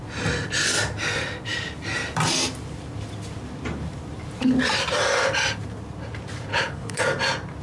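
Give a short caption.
Irregular clinks, knocks and rustles of small objects being handled.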